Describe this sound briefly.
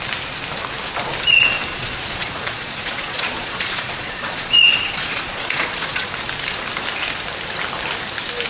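Rain pattering and dripping.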